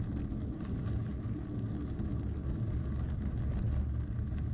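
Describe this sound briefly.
Mountain bike rolling down a gravel and dirt road: a steady low rumble from the tyres, with frequent small clicks and rattles over loose stones.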